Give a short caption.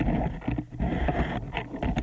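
Underwater noise through a camera housing mounted on a speargun: a heavy low rumble of moving water with frequent small clicks and knocks, louder in stretches.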